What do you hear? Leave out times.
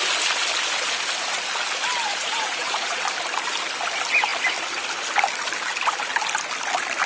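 A small creek trickling and gurgling over rocks.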